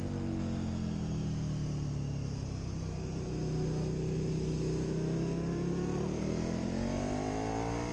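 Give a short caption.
KTM 1290 Super Duke R's V-twin engine accelerating up through the gears, its pitch climbing and dropping back at each upshift. Wind noise on the microphone grows with the speed.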